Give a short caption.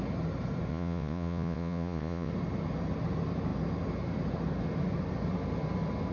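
Perkins diesel engine of a Vögele Super 1800-2 asphalt paver running steadily at a constant speed, with a thin steady whine over it.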